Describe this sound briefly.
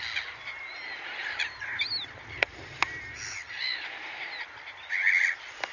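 A flock of gulls calling over the sea: many overlapping harsh cries, some falling in pitch, with a few sharp clicks among them.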